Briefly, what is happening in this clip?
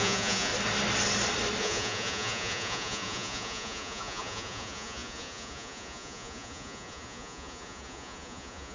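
Amtrak Northeast Regional's stainless-steel Amfleet passenger coaches rolling past at speed, steel wheels running on the rails.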